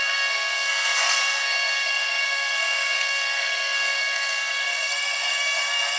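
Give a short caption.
Hot air rework gun blowing steadily: an even hiss of air with a steady whine from its fan.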